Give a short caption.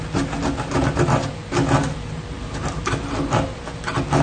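Small fine-toothed hand saw cutting through the protruding end of a wooden pin at a wooden base plate, in quick short back-and-forth strokes that come in runs with brief pauses.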